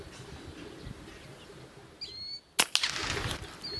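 Brocock Concept XR .25 PCP air rifle firing a single shot, a sharp crack nearly three seconds in, followed at once by a fainter second click. Short sparrow chirps come shortly before the shot and again near the end.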